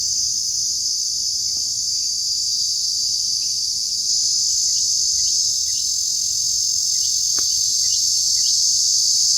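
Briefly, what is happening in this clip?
Steady, high-pitched insect chorus, shrilling without a break and swelling slightly in loudness now and then.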